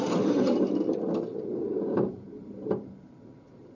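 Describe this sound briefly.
A 1978 Bally Black Jack pinball machine in play.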